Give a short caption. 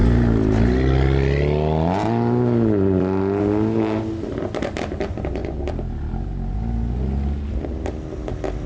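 A car engine revving as the car pulls away.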